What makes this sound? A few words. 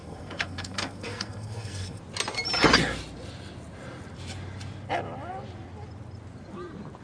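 horse hooves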